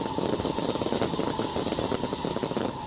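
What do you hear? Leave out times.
Daytime fireworks.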